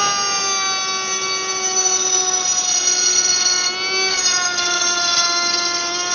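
Router spinning at full speed in a Bosch benchtop router table, a loud, steady high whine as a board is fed along the fence and cut. Its pitch sags slightly under the load of the cut and recovers briefly about three and a half seconds in before sagging again.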